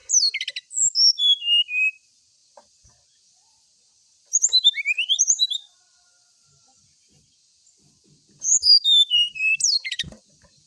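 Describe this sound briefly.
Brown-chested jungle flycatcher singing.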